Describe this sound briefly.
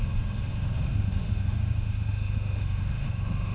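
Motorcycle engine running at a steady, even speed while the bike rides along a dirt road.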